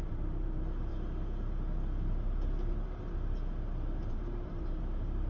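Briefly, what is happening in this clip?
Backhoe's diesel engine running steadily while digging, its pitch rising and falling a little.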